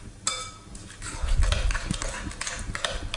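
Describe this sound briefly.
A utensil stirring and scraping a lumpy mixture of feta, goat's cheese and eggs in a mixing bowl, with quick repeated clicks and taps against the bowl.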